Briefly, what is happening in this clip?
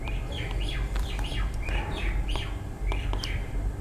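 Birds chirping in the background.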